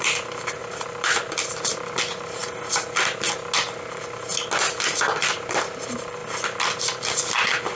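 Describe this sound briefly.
A deck of tarot cards shuffled by hand: a run of irregular soft clicks and card-slapping.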